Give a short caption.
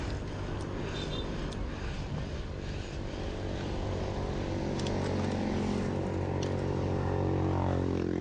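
A motor vehicle's engine running close by with a steady drone.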